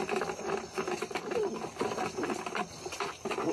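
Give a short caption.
Water splashing and dripping in a plastic bucket as handfuls of wet leaves are scooped and rubbed over a dog's coat, with scattered sharp splashes and knocks. The dog gives faint, short whines now and then.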